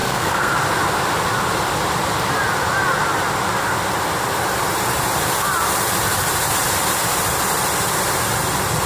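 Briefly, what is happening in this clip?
Steady outdoor background noise, a rushing hiss with no clear source.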